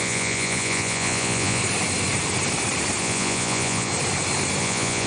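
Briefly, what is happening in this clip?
Light turbine helicopter running steadily on the ground, a high engine whine over the rotor and engine noise.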